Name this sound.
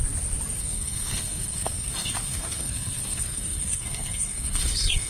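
outdoor ambience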